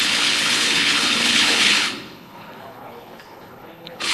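Small electric drive motors of a wall-climbing robot running in short bursts as it drives across a steel sheet: a steady high hiss that stops about two seconds in and starts again near the end.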